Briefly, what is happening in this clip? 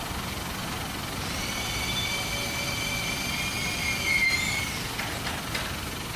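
Light construction machinery running on a building site.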